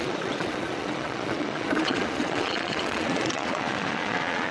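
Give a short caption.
Wind rushing over the microphone and the rattle of a homemade camera mount while it rides along a sidewalk.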